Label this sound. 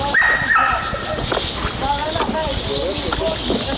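outdoor ambience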